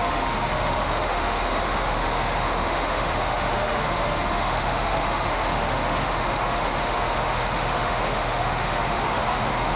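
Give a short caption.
Irish Rail diesel train idling: a steady low engine hum with a faint high whine, unchanging in level.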